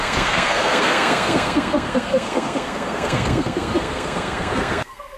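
Rushing, splashing water as inflatable tubes ride down a water-park river ride, with a cluster of short squeaks in the middle. The rushing cuts off abruptly near the end, leaving a much quieter background.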